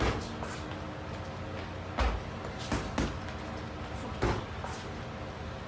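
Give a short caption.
Gloved strikes landing on an Everlast heavy bag.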